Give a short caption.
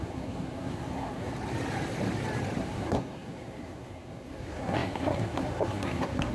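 Axe chopping firewood.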